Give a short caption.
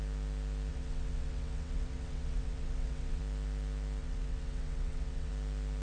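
Steady low electrical hum, like mains hum, with a stack of fainter steady tones above it.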